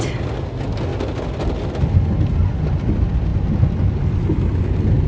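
Heavy rain drumming on a car's roof and windscreen, heard from inside the cabin over the car's steady low rumble.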